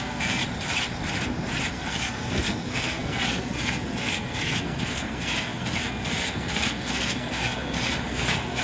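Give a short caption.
New Holland TF44 combine harvester running while it cuts and threshes a linseed crop.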